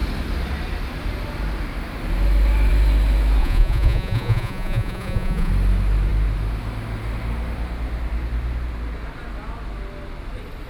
at the roadside, Traffic Sound
Sony PCM D50+ Soundman OKM II